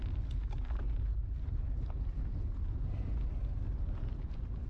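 Wind buffeting the microphone with a heavy low rumble, over a mountain bike's tyres crunching across a loose, stony track, with scattered sharp clicks and rattles.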